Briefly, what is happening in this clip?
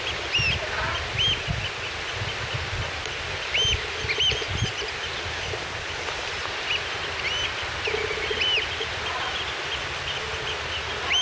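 Birds calling: many short, high calls repeated at irregular intervals, with some lower calls now and then, over a steady hiss.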